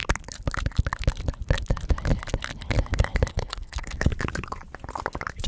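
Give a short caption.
Fast ASMR mouth sounds made right at a condenser microphone: rapid wet clicks and smacks, with hands flicking and brushing close to the mic.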